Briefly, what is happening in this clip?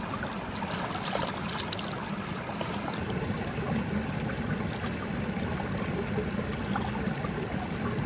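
Shallow spring-fed stream trickling over stones, a steady rush of running water.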